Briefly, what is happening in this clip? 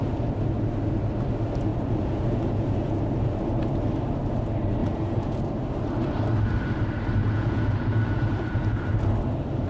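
Steady engine and tyre noise of a car driving at highway speed on a wet road, heard from inside the cabin as a continuous low rumble.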